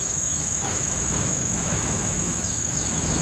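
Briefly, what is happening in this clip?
Crickets trilling in one steady, unbroken high-pitched tone.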